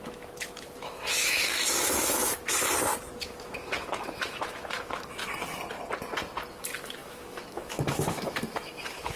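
Close-miked eating: two long, loud slurps of noodles about a second in, then wet chewing with many small clicks and smacks, louder again for a moment near the end.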